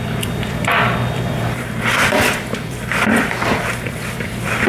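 Light mayonnaise squeezed from a plastic squeeze bottle, then a metal spoon stirring it into shredded smoked tuna in a plastic bowl: a few short, irregular scrapes and squishes over a low steady hum.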